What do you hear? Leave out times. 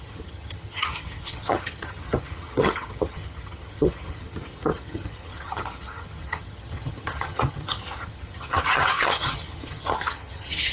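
Paper label sticker sheets being handled: faint, scattered taps and light rustles as sheets are picked up and set down.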